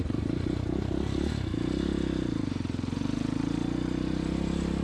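250 dirt bike engine running under way. Its pitch drops as the throttle eases about half a second in, climbs again around two seconds in, then holds fairly steady.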